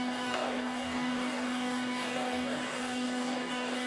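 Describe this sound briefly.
Electric drives of a drop-bottom heat-treatment furnace running as the bottom door opens and the load carrier lowers: a steady mechanical hum.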